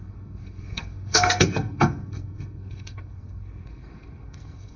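A quick cluster of three or four sharp knocks or clatters, about one and a half seconds in, over a faint steady low hum.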